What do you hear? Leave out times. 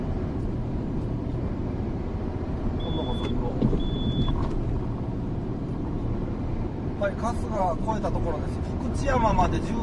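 Steady engine and road noise inside a truck cab cruising on the expressway.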